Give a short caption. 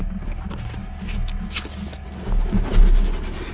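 Irregular clicks and light taps of objects being handled on a table.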